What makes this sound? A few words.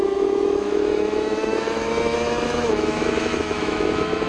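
motorcycle engine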